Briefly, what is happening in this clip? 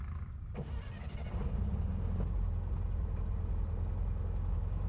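Engine of a modified 1960 Volkswagen running.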